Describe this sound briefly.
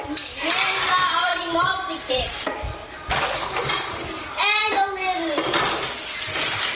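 Dishes and cutlery clinking and clattering in a kitchen sink as they are washed by hand, with voices talking over them.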